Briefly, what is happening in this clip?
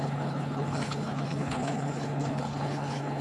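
Steady hum of the space station's cabin ventilation fans and equipment.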